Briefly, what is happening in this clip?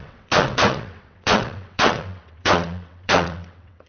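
A Glock 21 .45 ACP pistol firing about ten shots. Two come singly early on.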